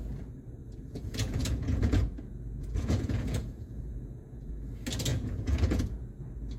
Sound effects > Objects / House appliances
DRWRMisc-Samsung Galaxy Smartphone, MCU Dishwasher Drawer, Slide Open, Close Nicholas Judy TDC
A dishwasher drawer sliding open and closed.
close, dishwasher, drawer, foley, open, Phone-recording, slide